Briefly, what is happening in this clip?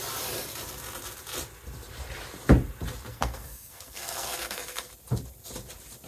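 Utility knife cutting through foam padding (quarter-inch headliner foam) on a plywood door panel: repeated soft scratchy rubbing and tearing strokes, with a few sharp knocks against the board.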